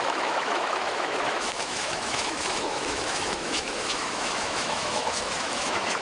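Steady rush of fast-flowing stream water. From about one and a half seconds in, scattered sharp crackles join it.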